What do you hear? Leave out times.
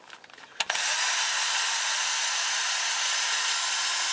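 A few light clicks.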